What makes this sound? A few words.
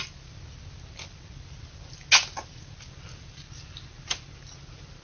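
handling noise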